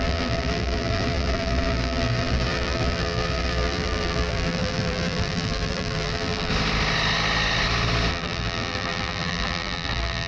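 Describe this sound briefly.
Dacia Duster's 1.5 dCi four-cylinder turbodiesel running steadily at low speed while the car crawls along a rough dirt track.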